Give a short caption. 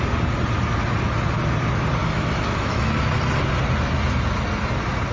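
Gravel pouring from a wheel loader's bucket and sliding down an inclined sifting screen.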